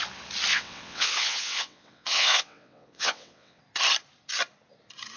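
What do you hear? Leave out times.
Hand finishing tools scraping across a freshly poured wet concrete slab in short, irregular strokes.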